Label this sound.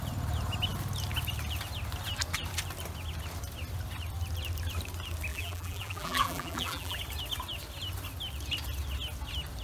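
duckling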